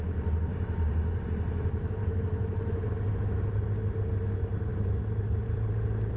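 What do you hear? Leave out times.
Cessna 172 Skyhawk's piston engine and propeller droning steadily in the cabin on final approach.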